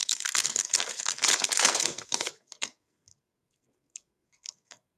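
Foil wrapper of a 2020 Bowman baseball card pack being torn open and crinkled for about two and a half seconds, then a few faint ticks as the cards are handled.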